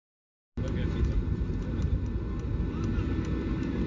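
Silence for under a second, then Boeing 737-800 cabin noise cuts in abruptly: a steady low rumble of the airliner taxiing after landing, its engines at idle, with faint passenger voices and a few light clicks and rattles.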